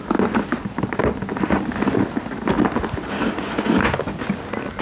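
Handling of a Hermès Birkin 30 in stiff Epsom leather: the flap and straps are pressed closed over the gold front hardware, giving scattered small clicks and taps of metal and leather, the loudest about four seconds in.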